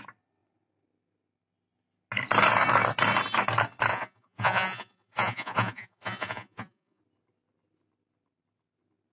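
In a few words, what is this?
clay pots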